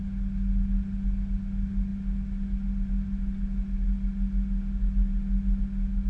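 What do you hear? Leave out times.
Airliner cockpit noise as the aircraft rolls along the runway: a steady hum over a low rumble.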